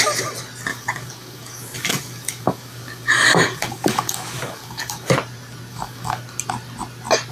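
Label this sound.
kiss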